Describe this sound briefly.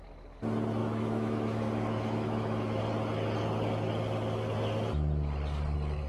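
Tractor engine running under load while a bale processor shreds a bale and blows bedding into a barn.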